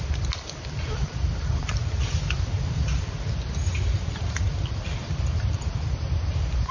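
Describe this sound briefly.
Forest ambience with a steady low rumble and a thin, steady high-pitched whine, broken by a few sharp clicks and rustles of macaques moving in the branches.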